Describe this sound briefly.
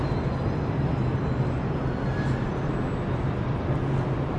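Manhattan city din: a steady wash of traffic noise with a constant low hum underneath, and a few faint high squeals over it.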